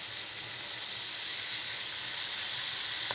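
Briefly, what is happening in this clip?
Chicken pieces shallow-frying in hot oil in a steel pan.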